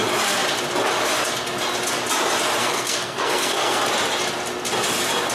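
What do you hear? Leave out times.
Irregular clatter and clinks of a metal scoop working popped popcorn out of a stainless-steel popcorn machine's cabinet and into a plastic bag, going on throughout.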